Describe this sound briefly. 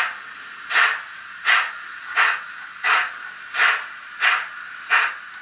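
Sound decoder of a Roco HO-scale BR95 steam locomotive model playing exhaust chuffs through its small speaker over a steady hiss.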